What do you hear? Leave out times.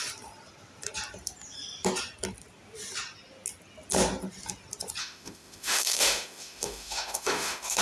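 Clear plastic shrink-wrap being torn and peeled off a small cardboard smartwatch box, crinkling in short bursts with clicks and scrapes from the box being handled.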